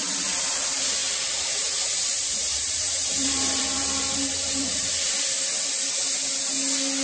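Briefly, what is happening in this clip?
Oxy-fuel cutting torch on a CNC table: the preheat flame hisses steadily.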